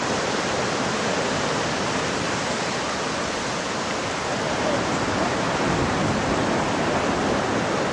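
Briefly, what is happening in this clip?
Surf washing onto a shallow sandy beach.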